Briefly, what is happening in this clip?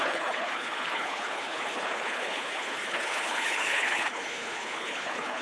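Street traffic noise: vehicle engines running and passing.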